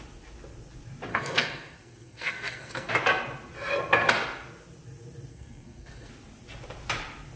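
Strips of ash and thermally treated ash sliding and scraping against each other as they are shuffled into place in a clamp rack. There are a few rubbing slides in the first half and a short one near the end.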